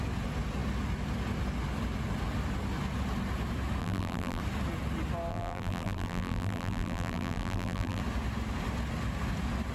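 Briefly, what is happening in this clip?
Engines of several vintage tractors running as they drive slowly past one after another, a steady low engine note with no let-up.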